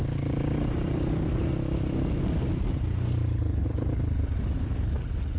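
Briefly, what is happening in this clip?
CrossFire motorcycle engine running under changing throttle while ridden off-road over rough ground, its pitch rising and falling, with clattering from the bike.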